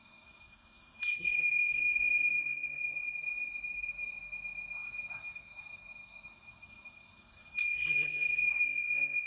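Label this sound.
tingsha bells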